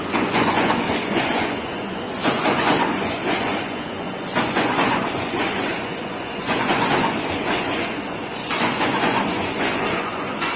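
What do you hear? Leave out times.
Automatic carton partition inserter machine running.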